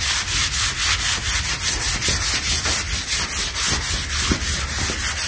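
Cloth rag rubbing in quick, repeated back-and-forth strokes across a steel welding table, wiping condensation off the tabletop.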